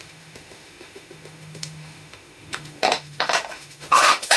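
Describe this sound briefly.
Small workshop parts being handled on a wooden workbench: a metal bolt and wooden pieces tapping, clicking and rattling in scattered clusters.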